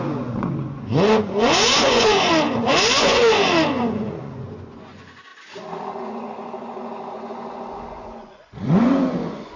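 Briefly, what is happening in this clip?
Ferrari F12berlinetta's V12 revved over and over while parked.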